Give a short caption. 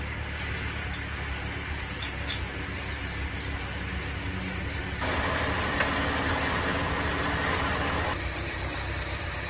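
Small farm tractor's engine running steadily at low speed while towing another tractor on a strap.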